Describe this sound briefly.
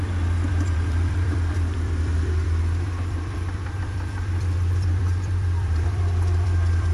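Diesel engine of heavy earthmoving machinery running, its pitch rising and falling as the revs change.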